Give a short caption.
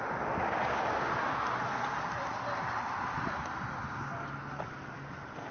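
Passing road traffic.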